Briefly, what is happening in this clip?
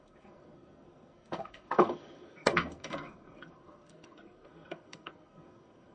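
Small metal parts clicking and clinking in the hands as a bolt is fitted into a DC motor's metal brush plate.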